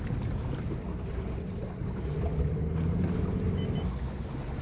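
Wind buffeting the microphone on an open bass boat, a low uneven rumble, with a faint steady hum between about two and four seconds in.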